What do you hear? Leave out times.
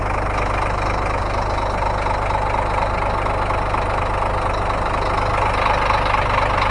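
Scania P340 truck's nine-litre five-cylinder diesel idling steadily and evenly, running smoothly.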